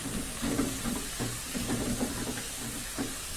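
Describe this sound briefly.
Chicken pieces sizzling steadily in hot lard with minced garlic in a nonstick wok, while a wooden spatula stirs them with irregular scraping knocks against the pan.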